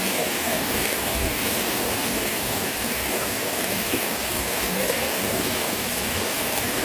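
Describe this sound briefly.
Mountain stream running steadily over rocks, an even rush of water.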